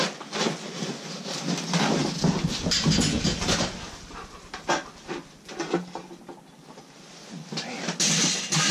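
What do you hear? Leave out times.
Irregular rustling, scraping and knocking as a heavy 12-inch benchtop disc sander is lifted out of its box and set down.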